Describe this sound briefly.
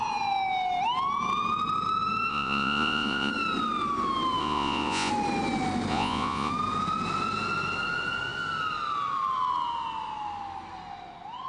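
Fire engine siren wailing: each cycle rises quickly.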